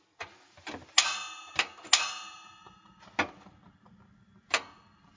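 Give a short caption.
Handling noises as a small portable heater is picked up, turned over and set down on a wooden table: rustling and scraping.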